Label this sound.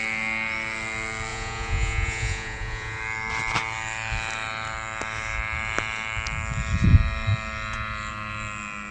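aircraft engine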